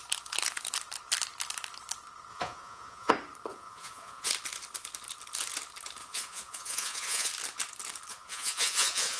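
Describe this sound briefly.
Foil seasoning packet crinkling and rustling as it is handled and emptied over a ceramic bowl, a dense run of small clicks and scrapes.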